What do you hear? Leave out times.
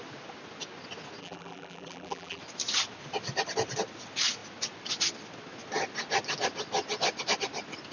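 Small hand pruning saw rasping against lychee bark and wood. It comes in short, uneven bouts of strokes with pauses between them.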